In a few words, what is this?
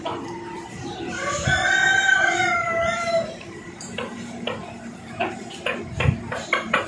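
parakeet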